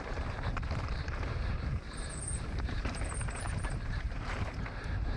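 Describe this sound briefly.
Mountain bike riding fast downhill: wind buffeting the action-camera microphone over a steady low rumble of tyres on dirt, with frequent rattles and knocks from the bike over rough ground.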